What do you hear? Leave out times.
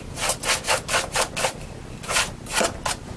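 Paintbrush bristles brushing wet Polycrylic clear coat onto the EPO foam fuselage of an RC airplane: a quick, uneven series of scratchy strokes that thins out later on.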